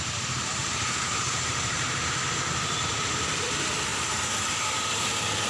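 Steady engine and road noise of a moving vehicle heard from on board, a low rumble under a wide hiss with a faint steady whine.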